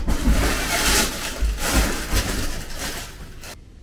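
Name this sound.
cats playing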